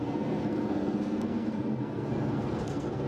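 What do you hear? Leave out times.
Interior sound of a single-deck diesel bus under way: a steady engine and gearbox drone with road noise and light rattles. The engine note steps to a new pitch a few times as the automatic gearbox changes gear.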